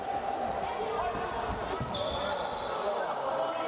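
Futsal ball being played on a wooden sports-hall floor, with a sharp kick or bounce about two seconds in, amid players' shouting that echoes in the hall.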